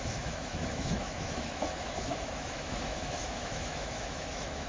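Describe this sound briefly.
Peppercorn A1 Pacific steam locomotive 60163 Tornado and its coaches rolling past along the platform, the wheels clicking over the rail joints, with steam hissing.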